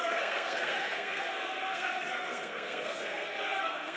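Crowd in a boxing arena chattering: a steady murmur of many voices with no single voice standing out.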